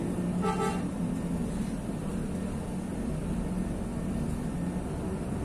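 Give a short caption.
Bus engine running as it drives, its note rising slowly.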